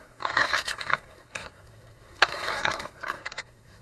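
Gravel crunching and scraping in two short bursts, with a few light clicks, as someone shifts position on a gravel surface.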